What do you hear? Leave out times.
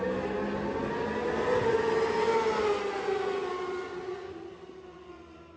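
Racing superbikes at full throttle passing along the main straight.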